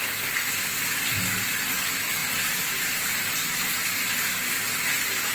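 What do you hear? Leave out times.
A strong stream of tap water gushing into standing water, a steady splashing rush with bubbling.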